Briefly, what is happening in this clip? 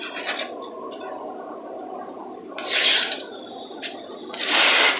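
Pencil scratching on a plywood sheet as it is drawn along the edge of a cut-out wooden letter, in short faint strokes.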